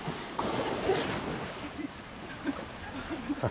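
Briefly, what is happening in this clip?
Small sea waves washing up onto a sandy beach below, with wind buffeting the microphone.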